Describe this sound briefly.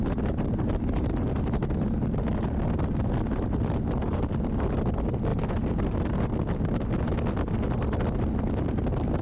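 Wind rushing over the microphone of a camera on a moving motorcycle, steady and loud, with the motorcycle's engine running evenly underneath.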